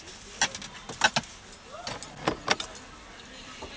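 Irregular sharp clicks and taps inside a car cabin, about eight of them spread over a few seconds, some in quick succession.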